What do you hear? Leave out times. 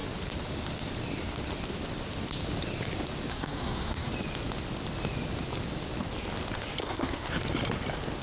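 Wood campfire crackling, sharp pops and snaps coming irregularly over a steady hiss of burning.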